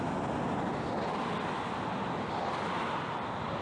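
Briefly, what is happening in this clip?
Heavy diesel trucks with trailers driving past on a highway, one after another. Their engines drone and their tyres hiss, swelling and fading as each goes by.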